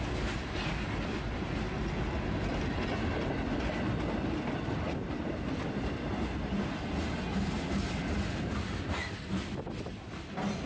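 Freight train passing close by: a steady heavy rumble with the rapid clatter of boxcar and flatcar wheels over the rail joints, dipping slightly in loudness near the end.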